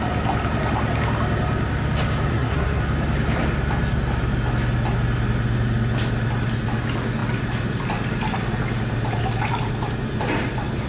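Hands swishing and squeezing soaked seaweed in a metal bowl of water, with small splashes and drips, over a steady low hum.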